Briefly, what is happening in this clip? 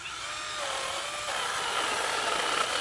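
SKIL 40V brushless 10-inch pole saw cutting through a limb about three inches thick in about six bursts of running, with short pauses between them and a longer lull early on. The motor's whine dips in pitch at times as the chain bites into the wood.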